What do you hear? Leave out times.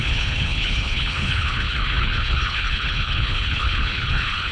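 Loud, steady rush of wind over an action camera's microphone from the airflow of a speed-flying descent.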